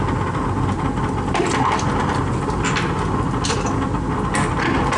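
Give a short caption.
Cashews dry-roasting in a frying pan, worked on the stove so that the nuts and pan give irregular clicks and knocks over a steady background hiss.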